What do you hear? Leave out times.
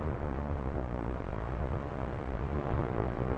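Deep, steady rumble of an erupting fissure vent.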